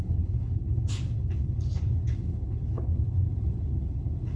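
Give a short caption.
Steady low rumble of a double-deck S-Bahn push-pull train running on the rails, heard inside the driving cab of the control car as the train leaves the station. Scattered sharp clicks come from the wheels crossing points and rail joints.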